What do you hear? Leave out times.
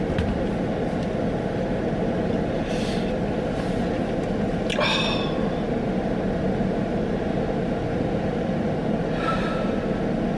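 Steady running hum inside a stationary car's cabin, with a man sighing heavily several times.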